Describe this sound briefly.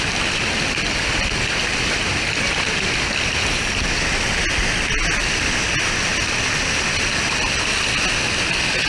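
Shallow, rocky mountain creek rushing over small rapids: a steady wash of moving water.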